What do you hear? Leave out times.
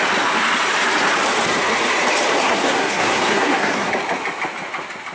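Victorian Railways R class steam locomotive R711 sounding its chime whistle, a chord of several tones.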